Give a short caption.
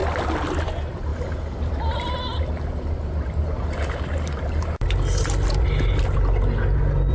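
Water splashing and sloshing around a person's legs as she wades through a shallow river, in irregular surges over a steady low rumble.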